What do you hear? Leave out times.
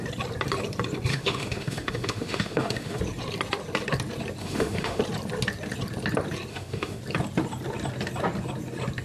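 Hand-cranked wooden cam toys turning: irregular clicks and knocks of the wooden cams, followers and crank, with a few louder knocks, over a steady low hum.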